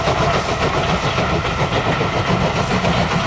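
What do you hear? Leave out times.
LSWR M7 0-4-4 tank steam locomotive hauling a passenger train.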